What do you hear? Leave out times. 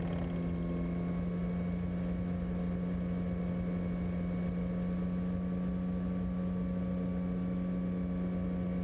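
Steady drone of the Long-ESA electric airplane's motor and pusher propeller, heard inside the cockpit, with a constant low hum over a dense rushing noise.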